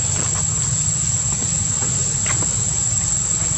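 Insects droning with one steady, unbroken high-pitched tone, over a low rumble, with a few faint ticks.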